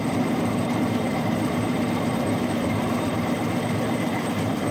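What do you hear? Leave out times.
Rail-mounted golf cart's engine running steadily while its wheels run along the railway track.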